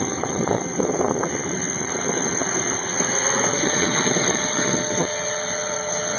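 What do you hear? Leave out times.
Align T-Rex 500 electric RC helicopter spooling up and flying.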